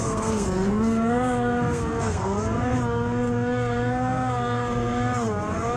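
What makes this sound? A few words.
snowmobile engine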